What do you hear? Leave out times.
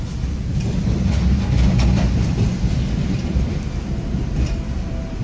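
An 81-740/741 Rusich metro train, heard from inside the car: a steady low rumble of wheels on rail with occasional clicks over rail joints.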